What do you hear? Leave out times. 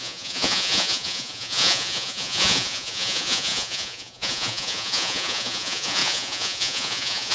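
Clear plastic wrapping crinkling and rustling as it is pulled off a soft fabric rifle case, with many sharp crackles.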